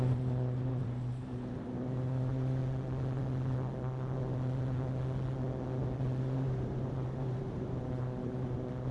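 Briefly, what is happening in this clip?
Motor and propeller of a model ASW 28 glider, heard from an on-board camera.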